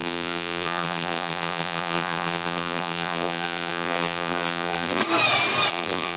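A steady mechanical hum with hiss, overlaid by light knocks and taps of wooden chair parts being handled and pressed together on a workbench, with a few sharper clicks near the end.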